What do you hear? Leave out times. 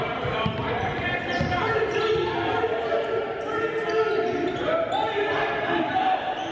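A basketball being dribbled on a hardwood gym floor during play, with a steady mix of players' and spectators' voices, echoing in a large gymnasium.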